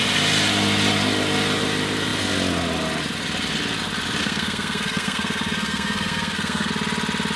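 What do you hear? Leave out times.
Small petrol engine of a vibratory plate compactor running steadily at working speed.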